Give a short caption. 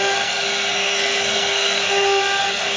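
CNC router spindle running with a steady whine while its bit cuts recesses into a wooden board.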